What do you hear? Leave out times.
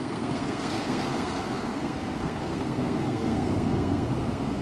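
Ocean surf breaking at the shoreline and washing up over the sand: a continuous rushing that swells and eases as each set of waves comes in.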